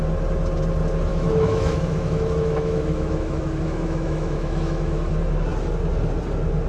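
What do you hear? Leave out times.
Forestry mulcher at work clearing brush and small trees: the carrier's diesel engine runs steadily under load, its pitch sagging and recovering slightly as the spinning mulching head grinds through the saplings.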